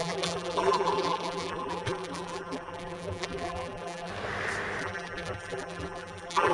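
A few sharp knocks of tennis balls being bounced and struck, over a steady background hum of the indoor tennis hall.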